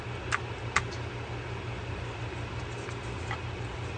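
A few light clicks of a Quantum Iron round baitcasting reel's small parts as the reel is turned over in the hands to work the level-wind pawl out: three in the first second and one near the end. A steady low hum runs underneath.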